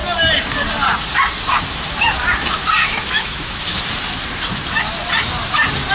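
Distant voices calling and shouting in short bursts over a low steady rumble, as from players on the water.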